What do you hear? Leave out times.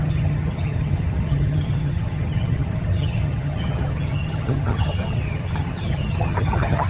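Shallow river flowing over stones, a steady low rush, with birds chirping.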